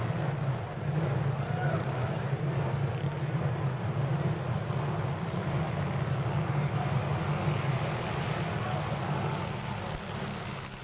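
Pre-1910 racing motorcycles running at speed, heard as a steady engine drone mixed with wind rush on the microphone.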